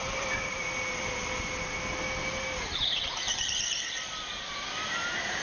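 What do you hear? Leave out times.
Kart's electric drive motor whining from onboard, its pitch rising and falling with speed through the corners, over steady road and wind noise.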